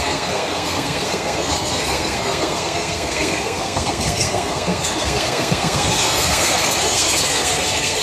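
Passenger coaches of an express train rolling past, wheels running on the rails. The sound fades near the end as the last coach goes by.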